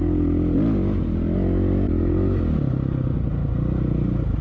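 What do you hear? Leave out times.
KTM EXC enduro dirt bike's four-stroke single-cylinder engine, ridden on a trail, revving up and down with throttle changes.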